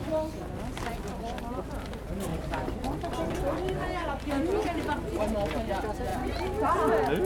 Marché aux puces Dimanche 1er Juin 2014, déambulation à travers le marché, enregistrement Zoom H4N